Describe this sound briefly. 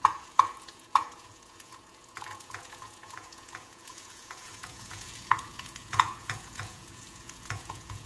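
Sliced onion frying and sizzling in oil in a nonstick pan, with a wooden spatula knocking and scraping against the pan as it is stirred at irregular intervals.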